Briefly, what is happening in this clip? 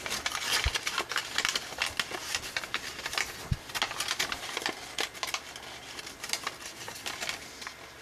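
Gold foil origami paper crinkling and crackling as fingers crease and shape the folds of a paper star: a steady run of dense, crisp crackles and small snaps.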